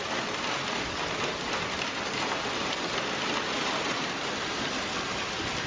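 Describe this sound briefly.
Heavy rain mixed with hail pelting the driveway and a car outside an open garage door.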